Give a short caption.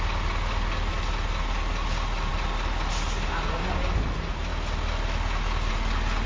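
Isuzu medium-duty truck's diesel engine running steadily as the truck creeps forward.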